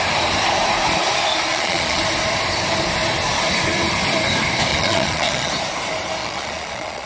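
Freight train of double-deck car-carrier wagons, loaded with new cars, rolling past with a steady rumble of wheels on rail. The sound fades over the last couple of seconds as the end of the train moves away.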